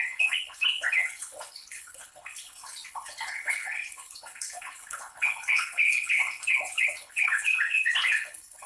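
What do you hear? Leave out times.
Yellow-vented bulbul singing.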